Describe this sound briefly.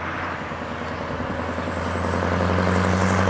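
Scania R500 V8 diesel truck running.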